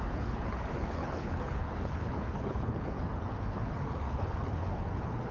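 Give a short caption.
Steady rushing noise of riding a bicycle through city streets: wind rumbling on a helmet-mounted camera's microphone, mixed with road traffic.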